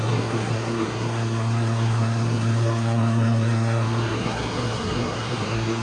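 R160 subway car standing in the station with its doors open, its air-conditioning and auxiliary equipment giving a loud, steady low hum with a fainter higher tone that comes and goes.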